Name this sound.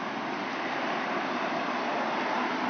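car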